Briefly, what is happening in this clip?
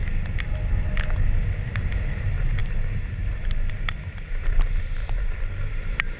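Kymco Like 125 scooter riding in the rain: its single-cylinder four-stroke engine running, with tyres hissing on the wet road and wind on the microphone. Scattered sharp ticks sound throughout.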